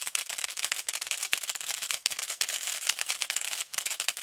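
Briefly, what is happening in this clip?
A mini 'tin beer' ground fountain firework crackling densely and continuously as it sprays sparks.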